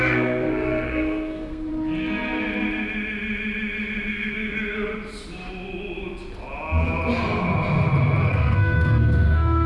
Stadt-Mitte, Düsseldorf, Deutschland - Düsseldorf, opera house, performance
In the auditorium of the "Deutsche Oper am Rhein", during the premiere performance of SehnSuchtMEER by Helmut Oehring. The sound of the orchestra and the voice of David Moss accompanied by the sounds of the audience and the older chairs.
soundmap nrw - topographic field recordings, social ambiences and art places
Nordrhein-Westfalen, Deutschland, European Union